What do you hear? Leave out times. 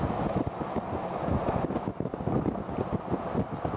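Steady road and wind noise inside a moving car on a highway.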